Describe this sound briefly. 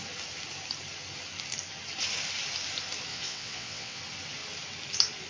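Gram-flour pakora batter deep-frying in hot oil in a karahi: a steady crackling sizzle.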